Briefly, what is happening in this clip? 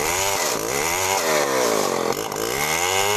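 Two-stroke chainsaw with CDI ignition running steadily.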